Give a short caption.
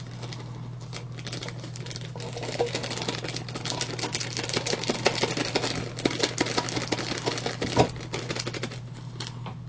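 Small clear plastic seed packet crinkling and rustling as it is handled to sprinkle tiny sundew seeds.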